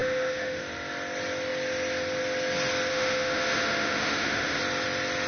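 APR electric pressure washer running, its motor giving a steady hum under the hiss of the high-pressure water jet washing sand and moss off a floor. The sound dips briefly about half a second in, then the spray hiss grows stronger.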